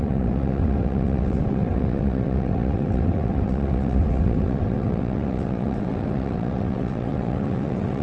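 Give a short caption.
Mercedes-Benz O530 Citaro city bus heard from inside the cabin while under way.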